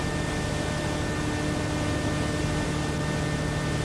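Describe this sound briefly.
Steady electrical hum with several fixed tones over an even hiss, unchanging throughout.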